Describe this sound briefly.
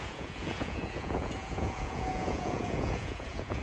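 Freight train's autorack cars rolling past at a grade crossing: steel wheels clattering and knocking over the rail in a steady, dense run.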